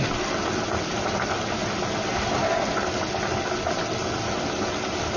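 A pot of soup boiling on the stove, a steady bubbling hiss, with a few faint small clicks.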